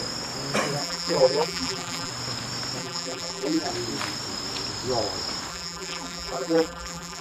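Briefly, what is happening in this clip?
Steady high-pitched insect chirring throughout, with short voice-like sounds breaking in now and then.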